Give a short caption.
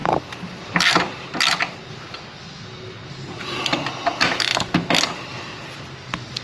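Metal hand tools clicking and clinking in irregular clusters as the intake grate's bolts are checked for tightness by hand.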